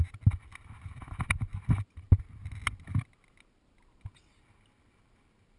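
Handling noise on the camera as it is knocked and swung around: a quick run of loud, irregular knocks and rubbing bumps, stopping about three seconds in, with one more single knock about a second later.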